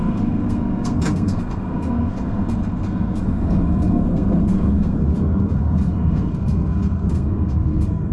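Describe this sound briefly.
Amsterdam tram pulling away from a stop.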